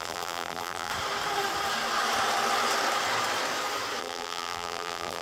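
Hornby Class 56 OO gauge model diesel locomotive running along the layout track, its small DC electric motor giving a steady whine over the running noise of its wheels on the rails, a little louder about halfway through. The loco is running again after repair of its dead motor.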